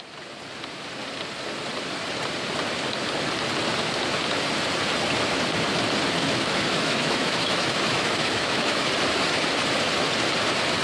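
Steady rain falling, fading in from silence and growing louder, with a few sharper drop ticks.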